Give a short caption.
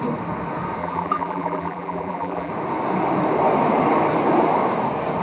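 Electric commuter train running at speed, heard from inside the carriage.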